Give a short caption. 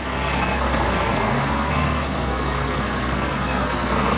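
Cummins ISM 10.8-litre inline-six diesel of a 2003 Sterling DS-999 semi truck running steadily.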